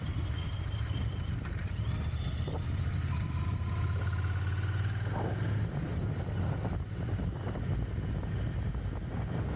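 Royal Enfield Continental GT 650's parallel-twin engine running under way on a new bike being run in. Its low note holds steady, then turns rougher and less even about five and a half seconds in.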